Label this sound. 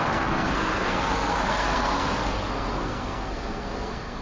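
vehicle engine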